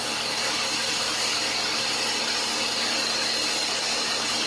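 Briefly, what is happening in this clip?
Steady machine hum of a homemade car-wash pump system running, with several held tones over a hiss.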